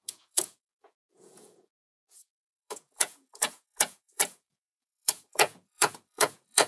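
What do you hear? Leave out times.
Small neodymium magnetic balls clicking sharply as they snap onto one another. About twenty clicks.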